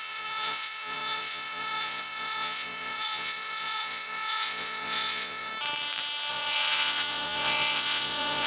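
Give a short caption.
AC TIG welding arc on thick aluminum buzzing steadily, the Primeweld 225 running at its full 225 amps.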